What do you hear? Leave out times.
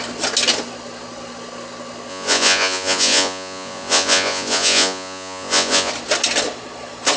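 Kodak Carousel 4200 slide projector cycling slides by its wired remote: repeated clacking of the slide-change mechanism as the round tray steps, over a steady motor hum.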